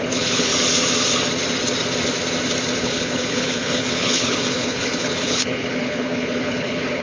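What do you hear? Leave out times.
Wood lathe running steadily, spinning an oak napkin ring in its chuck.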